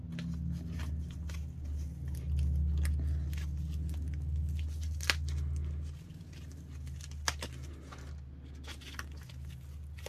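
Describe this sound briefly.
Packaging being handled: rustling and crinkling, with scattered clicks and taps.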